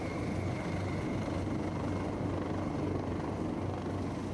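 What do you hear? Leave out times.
Coastguard search-and-rescue helicopter hovering close overhead, its rotors and turbine engines running with a loud, steady noise and a low hum that does not change.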